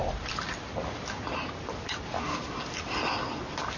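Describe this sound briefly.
Close-miked wet mouth sounds of a person eating fufu with ogbono soup by hand: chewing and lip-smacking, with irregular sharp smacks and clicks.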